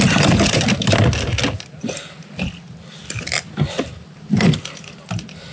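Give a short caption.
Handling sounds on a plastic fishing kayak: a freshly landed salmon thrashing against the deck and metal treble hooks and lure clicking and jangling as they are worked free by hand.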